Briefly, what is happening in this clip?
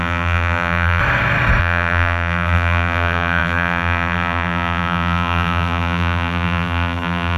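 Model railroad freight cars rolling past on the track: a steady rolling hiss of small wheels on the rails over a low hum.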